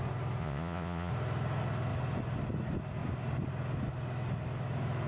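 Golf cart driving along a paved street: a steady low motor drone with road and wind noise, and a few light knocks from the cart over bumps.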